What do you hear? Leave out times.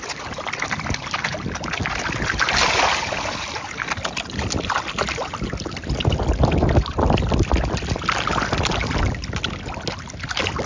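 Dozens of mullet splashing and thrashing in shallow water as they mob a piece of bread, an irregular continuous splashing, with wind noise on the microphone.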